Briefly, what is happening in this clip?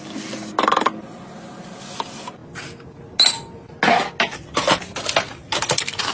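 Irregular sharp clinks, taps and knocks, some with a brief ringing, as glass jars and clear plastic storage containers are handled and filled: a plastic scoop working through beads in a glass jar, powder poured into a glass canister, packages set into a plastic bin.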